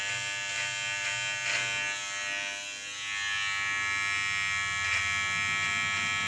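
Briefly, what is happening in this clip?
Gillette Intimate cordless trimmer running with its 1 mm comb on, a steady electric buzz as it cuts goatee stubble along the sides of the jaw.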